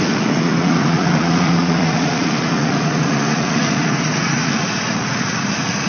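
Nymbus bicopter drone's two rotors running in low flight: a steady buzzing drone with a few held pitches, easing slightly as the craft settles toward the ground near the end.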